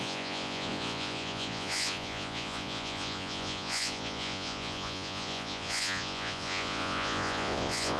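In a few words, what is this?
camera shutter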